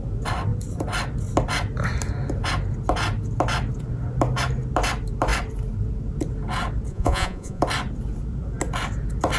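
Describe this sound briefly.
Metal scratcher tool scraping the coating off a paper scratch card in quick, repeated short strokes.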